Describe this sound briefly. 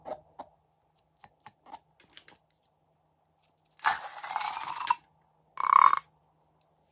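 Slime squeezed by hand out of the open neck of a balloon in squirts.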